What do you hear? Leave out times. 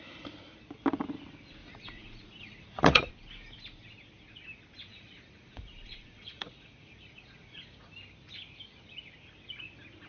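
Small clinks and knocks of metal air-gun parts and an oil bottle being handled on a workbench.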